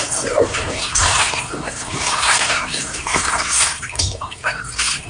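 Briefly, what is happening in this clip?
Water lapping and sloshing against the shore among mangrove roots, an uneven splashing hiss with scattered small clicks and taps.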